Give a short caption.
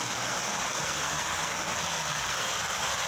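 Fountain water splashing steadily as it spills over the rim of the basin into the pool below.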